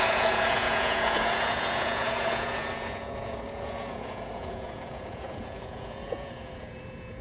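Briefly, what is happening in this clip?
Small electric gear motors of radio-controlled construction models whirring.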